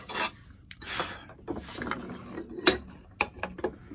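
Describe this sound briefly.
Flat steel file rasping in quick back-and-forth strokes on the cast-iron mouth of a bench plane, widening the mouth so a thicker Veritas replacement iron will fit.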